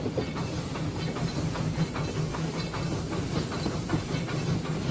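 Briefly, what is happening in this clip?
Steam locomotive.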